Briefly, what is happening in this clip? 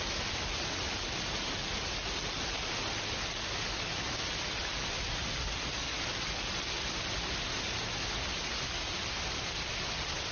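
Steady rain falling on trees and leaves: an even, unbroken hiss with a low rumble underneath.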